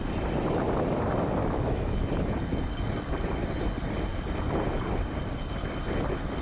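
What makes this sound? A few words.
wind noise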